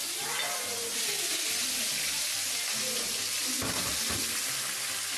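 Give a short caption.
Marinated pork pieces sizzling in hot oil in a non-stick frying pan as they brown.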